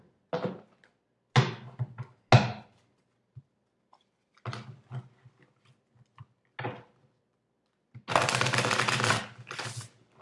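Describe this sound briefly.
Tarot cards being handled: a run of irregular short snaps, slides and taps as cards are shuffled, drawn and laid on a wooden table.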